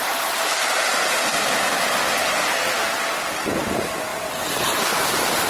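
Small waves washing up over wet sand: a steady hiss of surf that swells about four and a half seconds in, with wind buffeting the microphone.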